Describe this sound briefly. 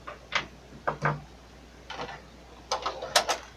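Short plastic-and-metal clicks and knocks from handling the print carriage and rail assembly of an opened HP OfficeJet 4500 printer. The clicks come irregularly, singly and in small clusters.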